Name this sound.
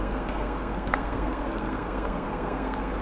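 computer keyboard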